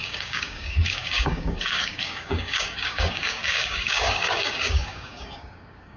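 Foil wrapper of a baseball card pack crinkling and rustling as it is opened and the cards are pulled out. The crackling stops about five and a half seconds in.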